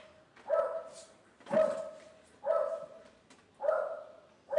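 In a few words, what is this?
dog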